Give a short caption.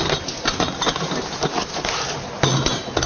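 Metal camping cookware clinking and clattering: a small tin-can alcohol stove, nesting cups and bowls and a pot with its lid handled, fitted inside one another and set down, in many short knocks and clinks.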